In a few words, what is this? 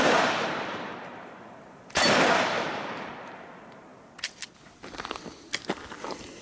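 revolver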